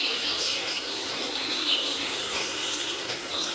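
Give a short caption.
Rainforest ambience: many birds chirping and calling at once, sharp short calls overlapping throughout, over a steady background hiss.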